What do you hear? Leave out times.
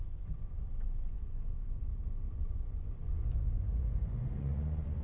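Scania truck's diesel engine idling, heard inside the cab while the truck stands at a red light.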